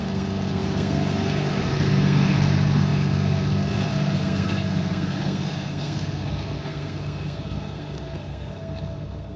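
New Holland T7.235 tractor's six-cylinder diesel engine working under load as it pulls a plough through hard ground, getting louder as it passes close about one and a half to two and a half seconds in, then fading away.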